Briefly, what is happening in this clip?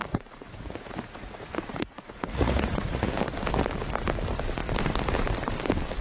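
Heavy rain falling, with many sharp single drop ticks.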